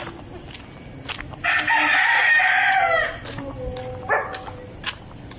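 A rooster crowing once, about one and a half seconds in, lasting about a second and a half.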